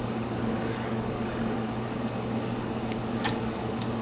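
A few faint clicks of a metal fork against a ceramic mixing bowl as pancake batter is scooped toward a hot pan, over a steady low hum and faint hiss.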